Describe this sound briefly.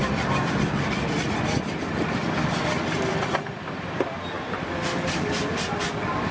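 Busy street-market ambience: steady background chatter of voices and road traffic, with two short runs of quick clicks.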